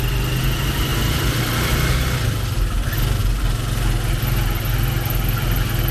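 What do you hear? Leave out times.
Motorcycle engine of a tricycle (motorcycle with sidecar) running steadily under way at low speed, a constant low drone heard from the sidecar.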